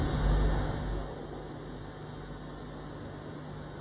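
Steady low electrical hum with faint hiss, the background noise of the interview recording, with no speech. A low rumble fades out over the first second.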